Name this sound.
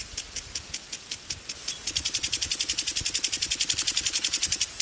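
sprinkler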